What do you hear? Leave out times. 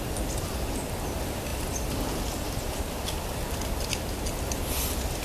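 Small songbirds calling in short, high chips now and then, over a steady low rumble.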